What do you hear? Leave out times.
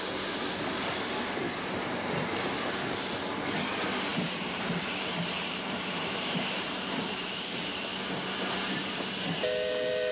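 Steam locomotive hissing steadily with escaping steam.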